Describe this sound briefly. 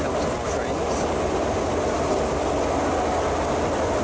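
Steady rumble of a passenger train running along the track, heard from inside the carriage, with a few sharp clicks from the wheels.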